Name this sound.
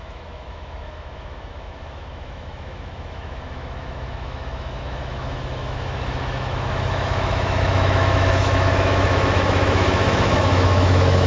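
freight train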